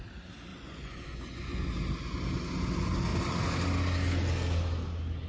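A motor vehicle passes close by. Its engine hum and the rush of its passing build over a couple of seconds, are loudest about three and a half seconds in, then ease off.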